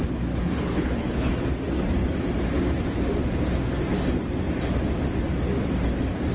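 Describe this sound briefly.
Cabin interior of a JR Shikoku KiHa 40 diesel railcar running along the line: a steady diesel engine hum under the rumble of wheels on rails, holding an even pitch.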